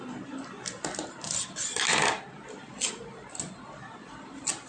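Clear sticky tape being pulled and cut with scissors: a scatter of short clicks and crackles, the loudest a brief noisy burst about two seconds in.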